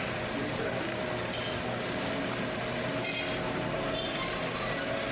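A sharp clink of tableware at a meal, followed by a couple of fainter ringing clinks, over a steady background hum.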